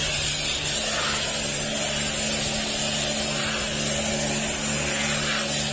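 A vehicle running steadily, with a constant low hum and a thin high whine under a broad rushing noise. It cuts off abruptly at the end.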